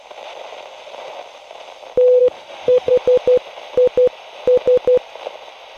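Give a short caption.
Morse code received on a radio.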